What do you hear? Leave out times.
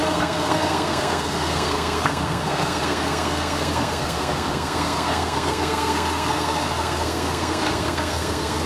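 Heavy tracked earthmoving machinery running: excavator and bulldozer diesel engines at a steady working drone, with a few sharp clanks of metal tracks and buckets scattered through.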